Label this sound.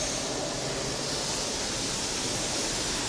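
car wash spray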